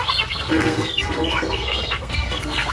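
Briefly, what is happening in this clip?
A flock of chickens clucking steadily while feeding.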